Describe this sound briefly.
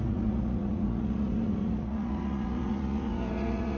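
Mercedes W124 with a straight-piped exhaust, its mufflers removed, heard from inside the cabin while driving under light throttle.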